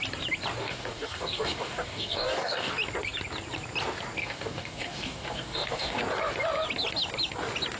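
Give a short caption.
Chickens: a constant fast, high peeping of chicks.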